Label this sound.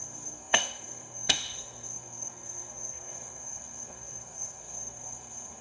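hammer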